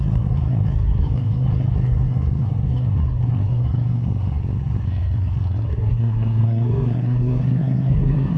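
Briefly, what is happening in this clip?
Motorcycle engine running under way, with wind and road noise.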